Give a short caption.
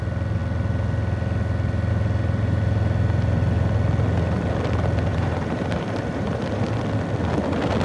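Steady drone of an aircraft engine heard from on board, with a low hum and faint steady tones.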